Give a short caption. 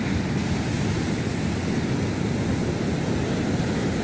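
Heavy ocean surf breaking on the beach: a steady, loud rumble of waves.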